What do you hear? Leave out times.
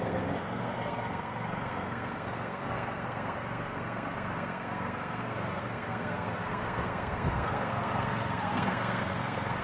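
Small gasoline engine of a walk-behind motorized trailer dolly running steadily under load as it moves a tiny house on its trailer.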